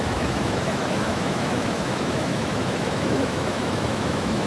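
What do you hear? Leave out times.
Steady rush of spring water pouring from outlet pipes and cascading over a concrete spillway into a pool.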